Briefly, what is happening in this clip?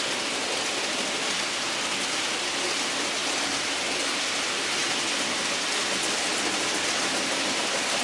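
N-scale model trains running on the layout's track: a steady hiss of small wheels rolling.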